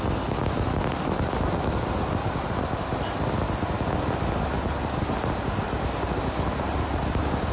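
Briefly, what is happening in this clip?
Automatic washing machine for steel spatulas running: a steady, even hiss, strongest in the highest pitches, with a faint hum beneath it.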